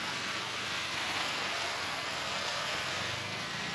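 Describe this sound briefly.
Pickup truck driving through a shallow stream ford, heard from a camera held out of the window.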